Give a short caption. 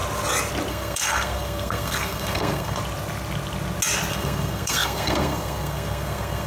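A metal ladle stirring chicken curry in a metal kadai on a gas stove.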